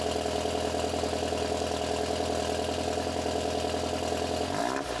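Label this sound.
car engine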